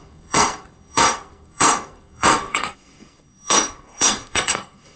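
Hand hammer striking red-hot steel held on an anvil, drawing down and dressing the tool's shaft: a steady blow about every 0.6 s, each with a short metallic ring. There is a pause around the middle, and a few lighter taps follow some of the blows.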